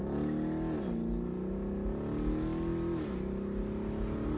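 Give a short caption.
2017 Chevrolet Camaro SS's 6.2-litre LT1 V8 with an aftermarket axle-back exhaust, heard from inside the cabin under full-throttle acceleration. The engine note climbs in pitch through each gear and drops sharply at four upshifts.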